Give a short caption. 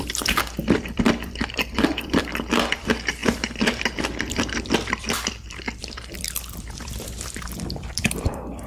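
Close-miked eating of a sauce-glazed roasted chicken leg: wet chewing and lip smacking with many small sticky clicks. The mouth sounds come in quick runs.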